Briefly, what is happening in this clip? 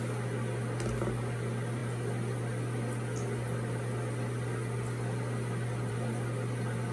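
Steady low electrical hum with an even hiss over it, from an appliance left running as background noise.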